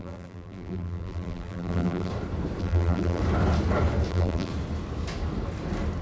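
Low rumble of a moving vehicle that swells over the first few seconds, with a few faint clicks and rattles.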